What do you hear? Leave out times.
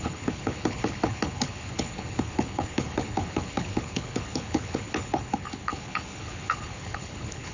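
Knife chopping on a plastic cutting board: a few scattered taps.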